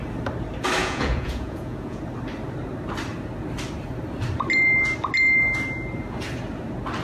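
Samsung Galaxy A6+ phone playing a message notification chime twice, about half a second apart, a steady high tone, the second held for about a second. A short, sharp noise comes about half a second in.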